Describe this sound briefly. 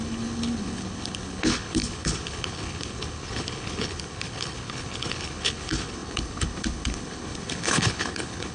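Walnuts being shelled by hand: scattered sharp cracks and snaps as the husks are peeled and the shells pried apart, with softer crumbling between.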